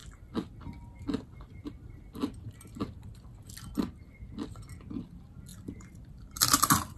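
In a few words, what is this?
chewing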